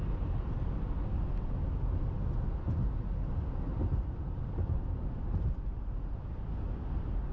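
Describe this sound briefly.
Steady low road rumble of a vehicle moving at speed: tyre and engine noise with no distinct events, even throughout.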